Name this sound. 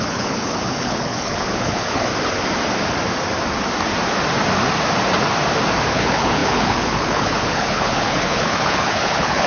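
river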